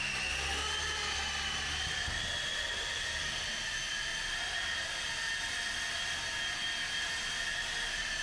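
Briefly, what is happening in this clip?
A small high-speed motor whining steadily at a high pitch, with a slight waver now and then.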